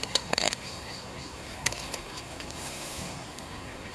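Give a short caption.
Knife whittling a wooden spoon: scattered faint, short cuts and scrapes of the blade through the wood at irregular intervals, with a few brief, faint high bird chirps.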